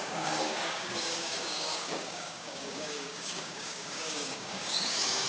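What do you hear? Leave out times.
Radio-controlled 4wd short course trucks racing: their motors whine, rising and falling as the trucks accelerate and brake, over a steady high hiss. People talk in the background.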